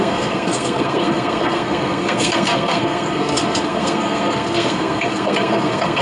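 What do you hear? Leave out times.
Steel C-clamps and bar clamps clinking and clicking as they are set and tightened on a glue-up.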